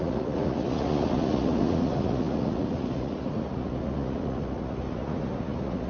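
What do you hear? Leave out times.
Ocean surf breaking on a beach.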